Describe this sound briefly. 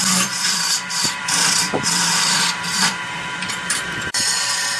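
Wood lathe running with a steady whine while a hand-held turning gouge cuts the spinning redwood vase blank, a rough scraping noise that comes and goes as the tool bites.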